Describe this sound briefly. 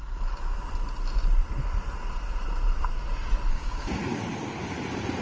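Wind buffeting the microphone over a spinning fishing reel being cranked against a hooked fish.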